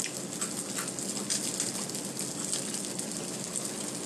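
A person chewing crispy fried food close to the microphone: scattered small crunches and mouth clicks over a steady hiss.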